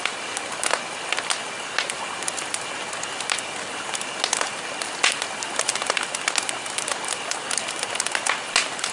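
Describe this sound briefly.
Wood fire crackling, with irregular sharp pops over a steady hiss.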